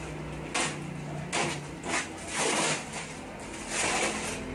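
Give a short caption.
Rustling and handling of packed items and packing material inside a large cardboard box, in a series of short, irregular bursts.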